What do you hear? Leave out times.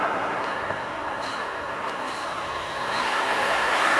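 Cars passing close by on the road one after another, three swells of tyre and engine noise that rise and fade, the last two close together. Faint short repeated ringing tones from the level crossing's warning bell come through in the quieter moments.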